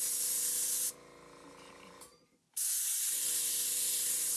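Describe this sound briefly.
Airbrush blowing plain air in a steady hiss over a drop of alcohol ink to dry it, with the air compressor's motor humming underneath.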